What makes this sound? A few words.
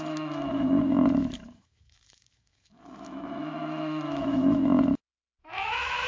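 buffalo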